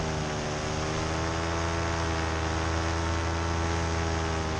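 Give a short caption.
Paramotor engine and propeller running in flight.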